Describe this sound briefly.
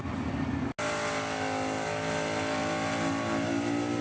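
Gas-class pulling trucks' engines at full throttle pulling a weight-transfer sled.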